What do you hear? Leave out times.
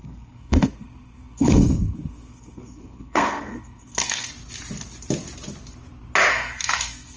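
Hands crushing freshly made plain pressed powder blocks: irregular crisp crunches and crumbling.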